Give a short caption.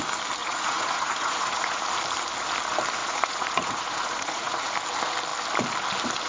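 Mixed seafood (prawns, squid, hake, mussels and monkfish) sizzling in a hot frying pan while it is stirred with a wooden spoon, a steady frying hiss broken by occasional sharp pops and clicks.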